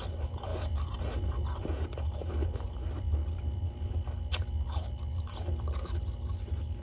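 Freezer frost being crunched and chewed close to the microphone: a dense run of crackling crunches with a few sharper snaps, over a steady low hum.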